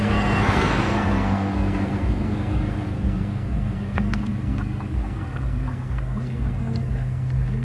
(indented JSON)
{
  "title": "Bd Jean Charcot, Tresserve, France - Arrivée course",
  "date": "2022-09-04 10:00:00",
  "description": "Près du lac à 500m de l'arrivée de la course à pied des 10km du lac organisée par l'ASA Aix-les-bains les belles foulées des premiers concurrents, certains sont plus ou moins épuisés par la distance, polyrythmie des groupes, les clapotis de l'eau se mêlent aux applaudissements du public.",
  "latitude": "45.69",
  "longitude": "5.90",
  "altitude": "503",
  "timezone": "Europe/Monaco"
}